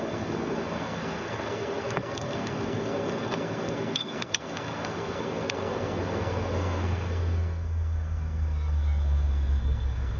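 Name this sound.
spoon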